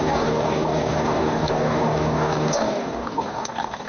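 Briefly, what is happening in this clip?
Hot water trickling in a thin stream from a stainless steel pot into a glass measuring cup of melted oils and emulsifying wax, the water phase being added to the oil phase of a cream.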